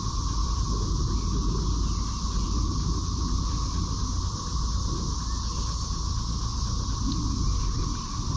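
Steady insect chorus, a constant high buzz in two bands, over a low rumble.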